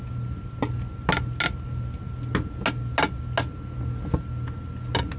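A series of sharp, irregular clicks, some in quick pairs and one run of four evenly spaced, starting about a second in, over a faint steady high-pitched hum.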